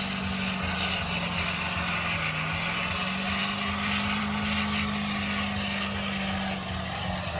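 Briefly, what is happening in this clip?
Chevrolet Silverado pickup's engine held at high revs through a burnout, its rear tyres spinning on the pavement with a dense hiss of tyre noise.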